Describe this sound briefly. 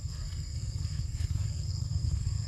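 Insects trilling steadily at two high pitches over a low rumble, with scattered soft snaps and rustles as squash shoots are picked and gathered.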